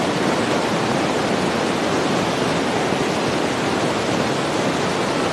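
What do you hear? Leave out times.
Steady, even hiss that does not change, with no distinct events in it.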